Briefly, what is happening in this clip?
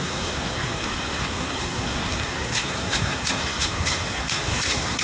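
Light rain falling steadily on wet pavement and grass.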